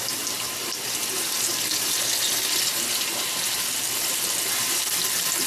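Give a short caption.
Breaded catfish nuggets frying in hot oil in a frying pan, a steady sizzle and bubbling that grows louder as more pieces are dropped in.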